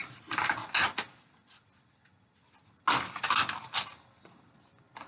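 Plastic camcorder parts and their cardboard box being handled: rustling and sharp clicks about half a second in and again near the middle, with a short pause between.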